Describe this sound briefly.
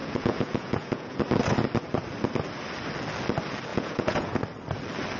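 Fireworks display.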